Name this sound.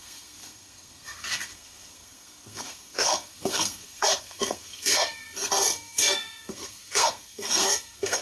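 stirring pan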